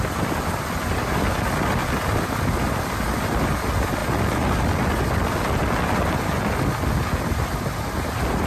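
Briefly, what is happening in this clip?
Strong wind buffeting the microphone as a steady rumble, over a running diesel engine: the John Deere 4850 tractor's 7.6-litre turbocharged six-cylinder driving the grain cart's unloading auger.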